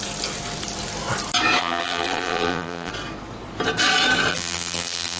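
Food sizzling on a hot tabletop barbecue grill, with utensils scraping and stirring. The sizzle turns louder and steady about four seconds in.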